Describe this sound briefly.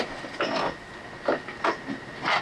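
Clicks and light rattles of winch power cables being handled and fitted around a Jeep's battery and fuse box.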